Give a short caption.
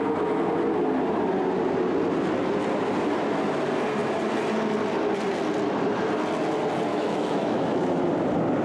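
Several dirt-track race trucks running at speed together, their engines merging into a loud, steady drone.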